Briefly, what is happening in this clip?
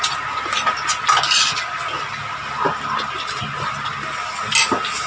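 Plates, a bowl and a spoon clinking and tapping as food is served and eaten, a few sharp clicks scattered through. A faint steady high tone runs underneath.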